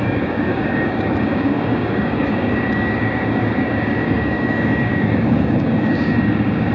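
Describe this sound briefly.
Jet engines of a McDonnell Douglas MD-87 air tanker running at taxi power.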